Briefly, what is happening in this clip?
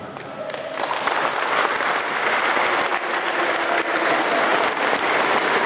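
Audience applauding.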